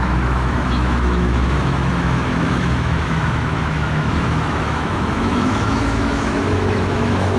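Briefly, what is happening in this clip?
Airbus A321neo's CFM LEAP-1A turbofan engines heard from the ground as the jet flies over at a distance.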